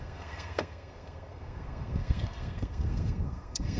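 Low rumble of wind buffeting the microphone outdoors, with a couple of brief clicks, one about a second in and one near the end.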